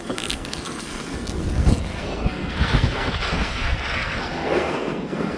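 Skis sliding through snow with wind on the microphone, and a couple of brief knocks about one and a half and two and a half seconds in.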